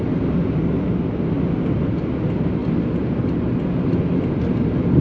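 Steady road noise inside a car cruising at highway speed: an even, low rumble of tyres and wind through the closed windows.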